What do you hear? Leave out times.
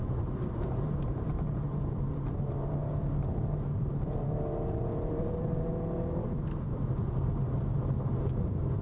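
Honda Civic's 1.5-litre turbocharged four-cylinder accelerating hard, with induction noise from the high-volume intake.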